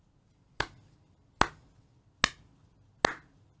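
A slow clap: four single hand claps, evenly spaced a little under a second apart.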